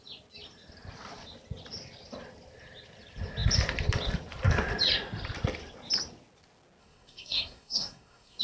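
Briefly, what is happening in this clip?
Small birds chirping: many short, high chirps scattered irregularly through the whole stretch.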